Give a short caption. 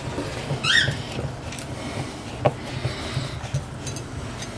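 Clicks, taps and scrapes of a metal fire-extinguisher mounting bracket and its coarse-threaded screws being handled and fitted into drywall.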